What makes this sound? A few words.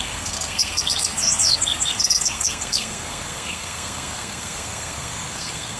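songbird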